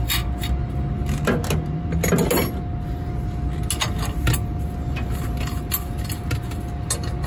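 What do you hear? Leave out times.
Scattered metallic clicks and clinks of hands and a tool working on the exhaust-brake cylinder and its linkage on a truck's exhaust pipe.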